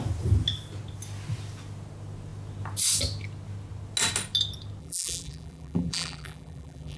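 Glass beer bottles being opened: two loud, sharp pops of caps coming off about two seconds apart, with smaller glass-and-metal clinks between and after them.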